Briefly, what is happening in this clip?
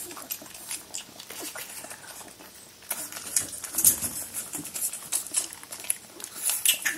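Puppies suckling at their mother: faint scattered wet clicks and rustling.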